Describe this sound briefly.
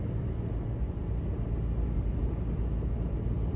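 Steady drone of a semi truck's diesel engine and road rumble heard inside the cab at highway speed.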